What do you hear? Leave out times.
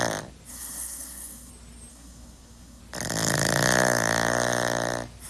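Pug snoring in its sleep.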